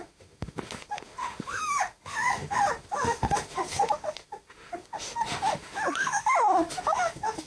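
Labrador puppies whining and whimpering in short, bending cries, loudest near the end, among scattered clicks and knocks.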